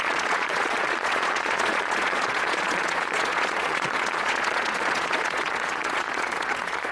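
A large seated audience applauding, a dense steady clatter of many hands clapping that thins out and dies away near the end.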